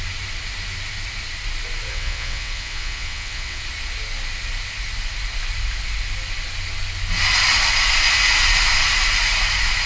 Ave., Seattle, WA, USA - Living History (Underground Tour 6)
Hissing from old pipeworks and valves, still operational. "Bill Speidel's Underground Tour" with tour guide Patti A. Stereo mic (Audio-Technica, AT-822), recorded via Sony MD (MZ-NF810).
12 November 2014, ~12:00